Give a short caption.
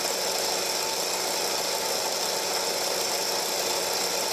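Steady machine hum over hiss, unchanging throughout, with no separate events.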